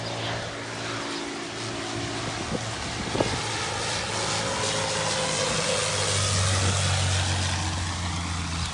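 Cessna 206 seaplane's piston engine and propeller droning steadily, swelling louder about six and a half seconds in and then easing off. A brief sharp knock about three and a half seconds in.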